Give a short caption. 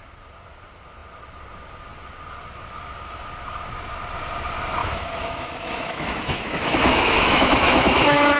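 Diesel-hauled passenger train approaching at speed and growing steadily louder.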